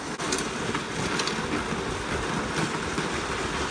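Boots crunching through thin snow on grass as a sledge is pulled along behind, a steady scraping rush with a few sharper crunches.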